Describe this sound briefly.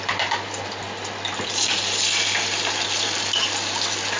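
Eggs beaten with chopsticks in a glass bowl.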